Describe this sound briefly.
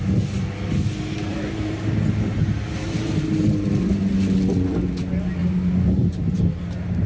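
A steady low mechanical hum at a constant pitch, like an idling vehicle engine.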